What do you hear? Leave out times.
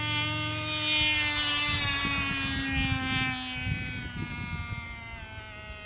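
Cox .049 Tee Dee two-stroke glow engine running flat out on a small model airplane in flight: a high, buzzing whine. Its pitch slowly rises and falls in waves as the plane moves overhead.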